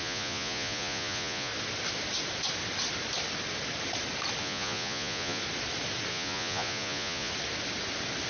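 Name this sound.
rushing noise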